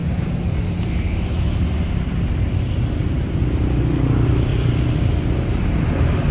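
A steady low mechanical rumble with a held hum, like a motor running in the background.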